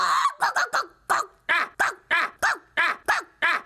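A performer's voice giving a string of about a dozen short, pitched animal-like calls, roughly three a second, the first one longer.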